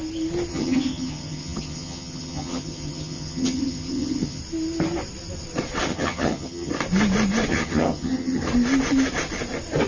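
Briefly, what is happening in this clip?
Kitchen knife slicing a red bell pepper on a plastic cutting board.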